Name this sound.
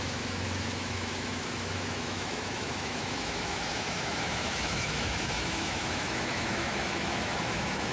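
rain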